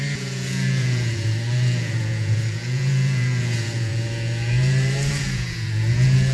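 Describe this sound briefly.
String trimmer (strimmer) engine running.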